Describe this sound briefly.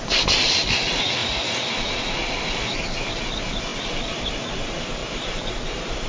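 Steady hiss of a noisy recording microphone.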